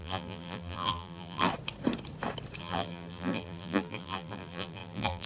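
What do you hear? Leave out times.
Close-miked biting and chewing of green chalk: a dense, uneven run of small crisp crunches as the chalk breaks up between the teeth.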